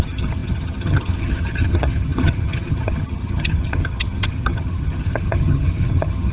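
Riding a bicycle: wind rumbling on the camera microphone, with irregular light clicks and rattles from the bike.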